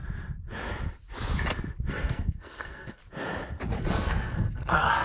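A man breathing hard and fast right at an action camera's microphone, about two breaths a second, with some footsteps.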